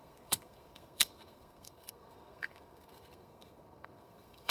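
Dry wood cracking sharply as a knife splits small sticks into thin kindling: four short cracks at uneven intervals, the loudest about a second in.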